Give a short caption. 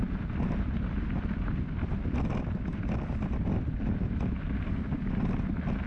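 Wind buffeting the microphone: a steady, rumbling noise with many small clicks and knocks through it.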